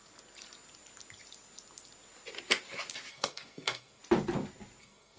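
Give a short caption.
Water poured from a plastic bottle into a glass jar of vegetables, a faint trickle, topping up the pickling liquid.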